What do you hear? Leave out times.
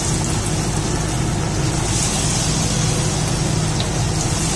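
Besan-battered potato and brinjal slices deep-frying in hot oil: a steady sizzle with small scattered crackles and pops.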